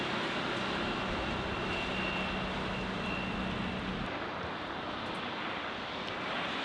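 Volvo Penta D3 190 diesel of a planing 23 ft sports cruiser, heard from the shore as a steady drone under wind noise on the microphone. The engine hum fades slightly about two-thirds of the way through as the boat runs on.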